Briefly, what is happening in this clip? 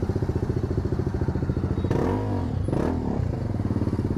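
BMW G310RR's single-cylinder engine under way in stop-and-go traffic, revving up and easing off again and again.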